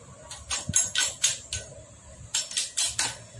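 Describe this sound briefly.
Irregular metal clinks and knocks of tools and parts as a Hero Splendor Plus motorcycle engine is assembled by hand.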